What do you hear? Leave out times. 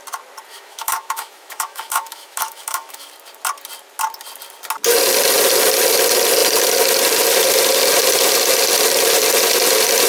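A few faint clicks.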